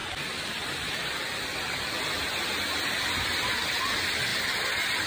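Steady rushing hiss of falling and spraying water from water-park features.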